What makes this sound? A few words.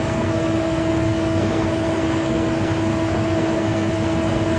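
shrink tunnel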